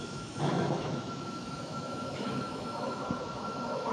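CNC router spindle running with a steady high-pitched whine, with a rush of machine noise coming in about half a second in.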